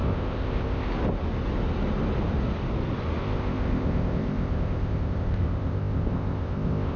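Steady low rumble of a fishing boat's engine running, with wind buffeting the microphone.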